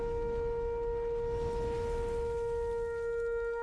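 A shofar (ram's horn) blowing one long, steady note, with a low rumble underneath.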